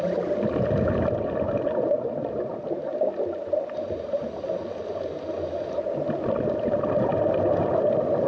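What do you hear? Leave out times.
Steady underwater gurgling and rushing of water, with no distinct calls.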